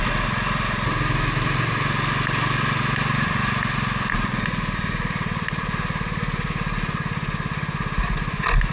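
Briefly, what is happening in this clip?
Kart engine heard from the onboard camera, revving up in rising sweeps as the kart accelerates.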